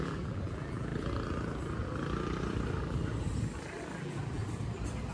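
Outdoor street noise: a steady low rumble with a noise haze over it, easing slightly about three and a half seconds in, and faint higher sounds through it.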